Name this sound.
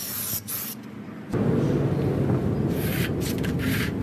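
angle grinder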